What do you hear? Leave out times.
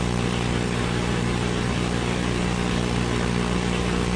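Low, steady electrical hum with a background hiss, unchanging throughout, typical of the noise floor of an old videotape transfer.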